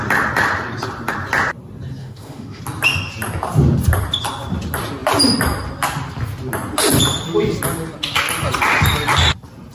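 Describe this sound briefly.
Table tennis ball clicking sharply off the rackets and the table in quick rallies, each hit with a short high ping, with brief pauses between points.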